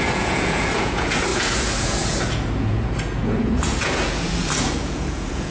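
An automatic placket-setting machine clacks and hisses several times as its pneumatic clamps and air cylinders work the shirt panel. A steady machine hum underneath stops about half a second in.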